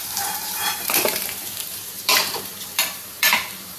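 Hot oil sizzling in a wok as the fried fish are lifted out with a spatula. There are four sharp clacks of the spatula against the wok, the last three close together in the second half.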